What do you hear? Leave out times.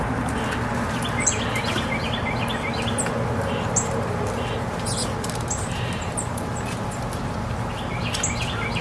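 Small songbirds chirping and trilling: scattered short, high chirps and several runs of quickly repeated notes. Beneath them is a steady low background rumble, with a few short ticks.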